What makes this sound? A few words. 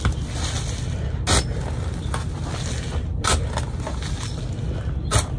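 shovel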